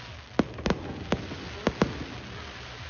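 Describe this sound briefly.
Fireworks display: aerial shells bursting overhead with about nine sharp bangs at irregular intervals, several in quick pairs, and a crackling hiss between them from glittering, crackling stars.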